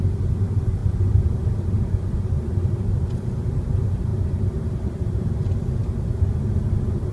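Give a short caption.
Low, steady rumble of a car driving, heard from inside the cabin: road and engine noise.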